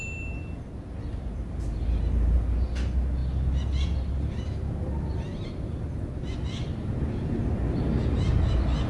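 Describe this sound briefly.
Handling clicks from a slingshot rifle rigged with a fishing reel.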